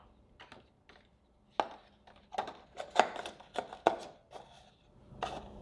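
A clear acetate cake collar crinkling and clicking as it is bent and fitted inside a stainless steel heart-shaped cake ring. Scattered sharp crackles and taps come in a quick run in the middle, with a last one near the end.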